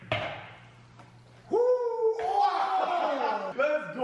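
A sharp click of pool balls colliding about a third of a second in, then from just before the two-second mark a loud, drawn-out exclamation from a man, his voice sliding in pitch.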